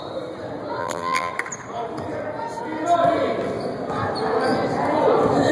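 A basketball game in a large gym: a ball bouncing on the wooden court and voices echoing in the hall, with a few sharp knocks about a second in.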